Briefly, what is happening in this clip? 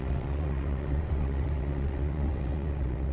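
Steady low drone of engine and tyre noise heard inside a vehicle's cab cruising at highway speed.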